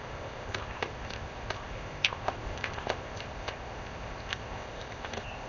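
A person chewing strawberries with whipped topping: soft, irregular wet clicks and smacks of the mouth, a couple of them sharper, over a faint steady low hum.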